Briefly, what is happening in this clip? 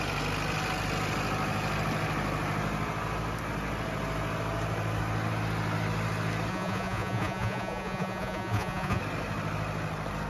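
Zetor Forterra 140 HSX tractor's four-cylinder diesel engine running steadily while hauling a loaded forestry log trailer.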